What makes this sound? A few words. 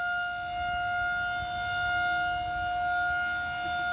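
tornado siren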